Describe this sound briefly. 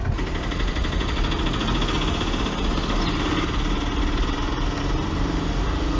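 Auto-rickshaw's single-cylinder engine running.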